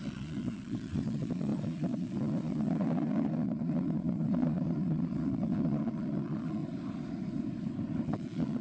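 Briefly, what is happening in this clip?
A low, uneven rumble: wind on the microphone over the water, with vessel engine noise beneath it.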